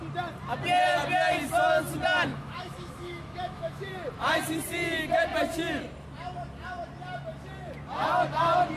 Sudanese Protest, Calgary City Hall
Sudanese-Canadian protest of Omar-Al Bashir
5 June 2011, ~05:00